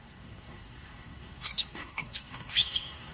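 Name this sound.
monkey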